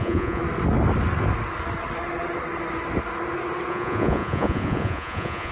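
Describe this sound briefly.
Electric skateboard's geared hub motor whining steadily under load while climbing a hill on 14/36 helical gears, over the rumble of wheels on asphalt and wind. A few knocks.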